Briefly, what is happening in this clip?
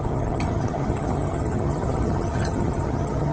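A steady high-pitched insect drone over a low rumble, with scattered faint clicks of small metal parts being handled at a trailer wheel hub.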